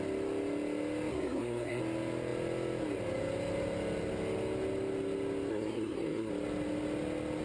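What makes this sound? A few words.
truck engine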